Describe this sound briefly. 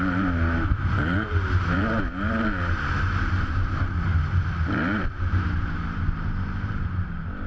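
Yamaha YZ250F's single-cylinder four-stroke engine being ridden hard on dirt: revving up and falling back again and again through the gears, corners and jumps.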